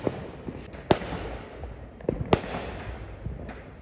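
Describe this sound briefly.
Fireworks going off.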